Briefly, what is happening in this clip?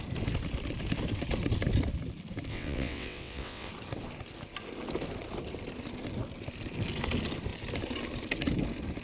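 Mountain bike riding down a loose, dry dirt trail: tyres crunching over dirt and rocks, with frequent knocks and rattles from the bike over the bumps. Wind buffets the microphone with a steady low rumble.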